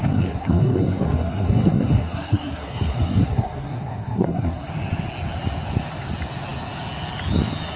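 Small electric motor of an RC model boat whining faintly as it runs in at low throttle, the whine growing a little higher and stronger near the end as the boat comes close, under a louder, uneven low rumble of wind on the microphone.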